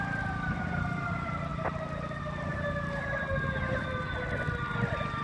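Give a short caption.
Fire truck siren wailing.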